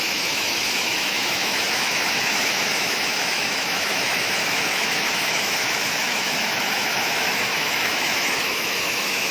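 River water pouring down the stepped stone face of a weir, a steady rushing that holds even throughout.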